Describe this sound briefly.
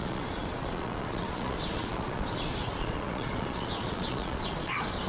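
A dog barking faintly.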